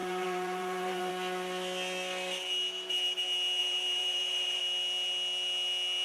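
Table-mounted router running steadily, its bit cutting a circle through a thin hardboard sheet as the sheet is turned around a pivot bolt. A bit over two seconds in, the lower tone drops away and a high steady whine takes over.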